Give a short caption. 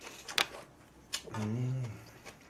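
Chopsticks and a spoon clicking and scraping against a metal pot and a small plate while food is scooped and eaten, in scattered sharp clinks.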